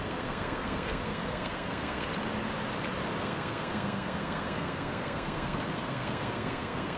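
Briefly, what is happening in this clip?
Rushing river water, a steady loud rush.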